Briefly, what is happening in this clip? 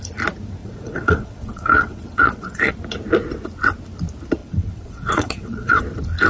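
Close-miked chewing of wet, pasty chalk.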